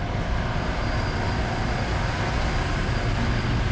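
Metal warehouse shopping cart rolling over a concrete store floor: a steady, low rattling rumble of the wheels, over the hum of a large store.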